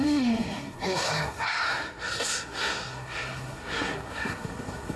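A man breathing hard in ragged gasps, about six sharp breaths a second or so apart, after a short falling moan at the start.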